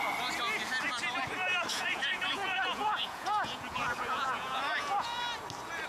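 Several men's voices talking and calling out over one another around a football pitch, with a sharp knock near the end.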